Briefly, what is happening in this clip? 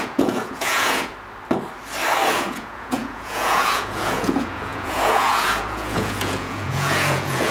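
A small hand plane shaving cedar strips on a canoe hull.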